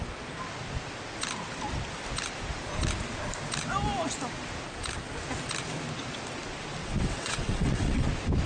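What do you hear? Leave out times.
Border Collie puppy licking and nibbling treats from a hand: small scattered mouth clicks over a quiet background.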